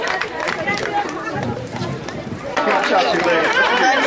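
A crowd of adults and children talking over one another, with a few scattered claps at the start. The chatter grows louder about three seconds in.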